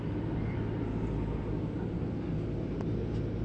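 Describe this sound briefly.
Manila MRT Line 3 train heard from inside the car, with a steady rolling rumble.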